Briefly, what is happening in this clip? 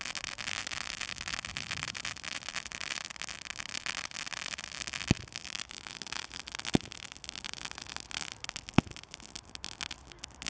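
Standard Fireworks Glitter Glory and Golden Glory ground mines going off.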